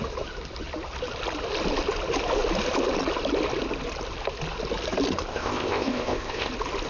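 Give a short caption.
Small waves lapping and gurgling against shoreline rocks, with occasional small clicks.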